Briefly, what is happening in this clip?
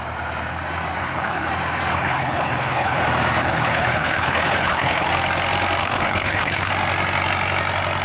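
Ford 6640 tractor's diesel engine working under load with its loud exhaust while pushing soil with a front blade.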